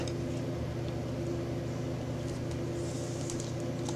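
Steady low electrical hum of room tone, with a few faint rustles of a trading card being handled in a clear plastic holder, near the start and again about three and a half seconds in.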